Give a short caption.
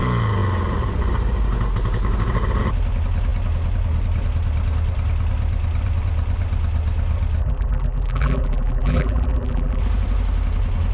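Cold first start of a 1970 Porsche 914's air-cooled flat-four through a new custom stainless steel header and exhaust.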